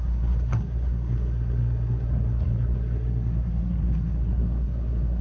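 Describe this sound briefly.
A farm machine's diesel engine running steadily at constant speed, a deep, even drone, with a few light clicks over it.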